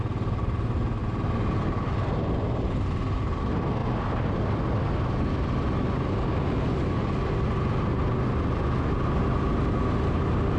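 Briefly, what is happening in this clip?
Royal Enfield motorcycle under way at a steady speed: its engine runs steadily with road noise.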